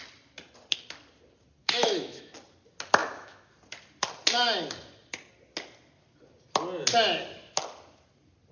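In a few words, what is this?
voice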